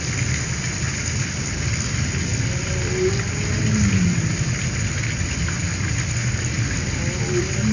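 Steady hiss of outdoor background noise, with a low call falling in pitch three times, about four seconds apart.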